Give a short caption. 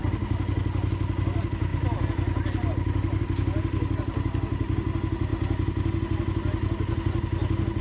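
Adventure-touring motorcycle engine running steadily at idle.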